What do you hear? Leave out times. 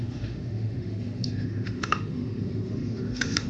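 Close-up crunching of frosty refrozen ice chunks being bitten and chewed.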